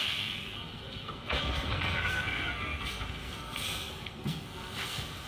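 Metro train standing at an underground platform: a sudden hiss of air as it comes to rest, then a loud clunk about one and a half seconds in as the doors open.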